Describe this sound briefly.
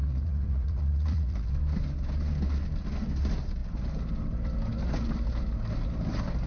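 Suzuki Jimny 4x4 driving on a rough track: a steady low engine drone with frequent knocks and rattles throughout.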